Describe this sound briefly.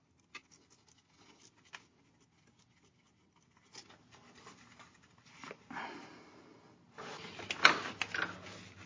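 Hand work on a transmission cooler line fitting: scattered small metallic clicks, taps and scrapes of a tool on the metal line.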